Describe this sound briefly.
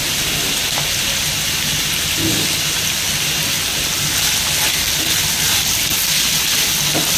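Sliced onions with curry leaves and green chillies sizzling steadily in coconut oil in a nonstick kadai, sautéing until they soften. A spatula stirs them, adding faint scrapes and ticks over the sizzle.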